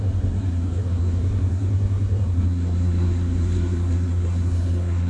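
Fishing boat's engine running steadily: a constant low hum with a steady tone above it.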